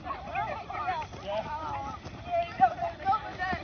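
Girls' voices chattering and calling out over the light thuds of feet skipping across artificial turf, with one sharper thud near three seconds in.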